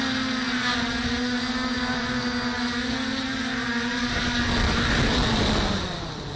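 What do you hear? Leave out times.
Petrol-engined wood chipper running steadily.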